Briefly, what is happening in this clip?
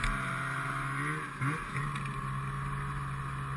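Snowmobile engine running under way.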